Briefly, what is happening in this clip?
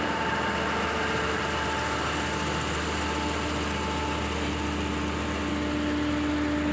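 Eastern & Oriental Express passenger train pulling slowly out, its carriages rolling past with a steady engine hum and wheel-on-rail noise.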